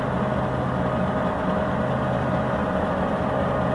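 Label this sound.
diesel locomotive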